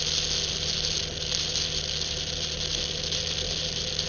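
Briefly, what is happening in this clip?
Car engine running steadily while driving, heard from inside the cabin, with a continuous hiss of road noise.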